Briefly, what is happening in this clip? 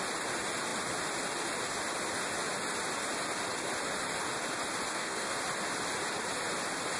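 Steady rushing hiss of wind noise on a motorcycle-mounted camera at road speed, with no engine note to be heard.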